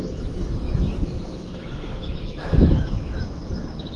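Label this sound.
ambience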